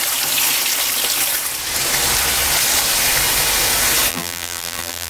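Mutton pieces sizzling in hot ghee in a karahi as they are stirred and fried with a spatula: a steady, dense hiss. A low rumble joins about one and a half seconds in.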